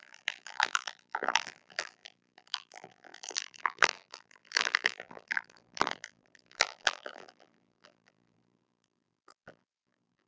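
Plastic toy packaging crinkling and crackling in the hands as a small plastic lightsaber is worked out of it. The crackling thins to a few scattered clicks for the last few seconds.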